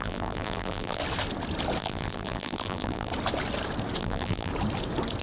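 Hooked fish thrashing and splashing at the surface beside a kayak: a ragged run of splashes, with sharp ones about two and a half seconds in and again about four and a half seconds in.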